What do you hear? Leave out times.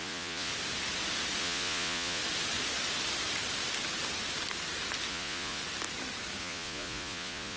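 Steady rain falling on leaves: an even hiss with scattered faint drip ticks.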